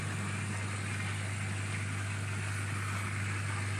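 Aquarium pump humming steadily: a low electric hum with a faint hiss of air and water over it.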